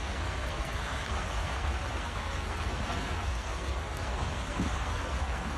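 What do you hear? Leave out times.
Steady rushing noise of small waves washing against a rocky sea shore, over a constant low rumble.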